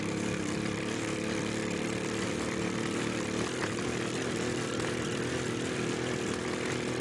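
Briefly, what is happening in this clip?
Motorcycle engine running steadily under way on a rough dirt road, its pitch creeping up.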